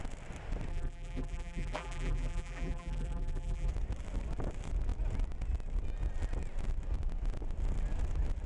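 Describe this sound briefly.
Fireworks going off.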